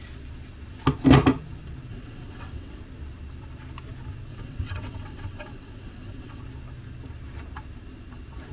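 Small clicks and rustles of hands working electrical wires into a plastic wall power point, with one short, loud clatter of hard knocks about a second in.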